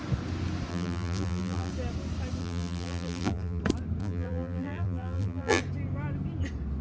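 Car engine and tyre noise heard from inside the cabin while driving: a steady low drone, with a few sharp knocks about three and a half and five and a half seconds in.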